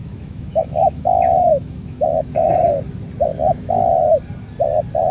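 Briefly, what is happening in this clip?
Spotted dove (tekukur) cooing over and over in short phrases of two or three notes, with brief pauses between phrases. Faint chirps of small birds sound behind it.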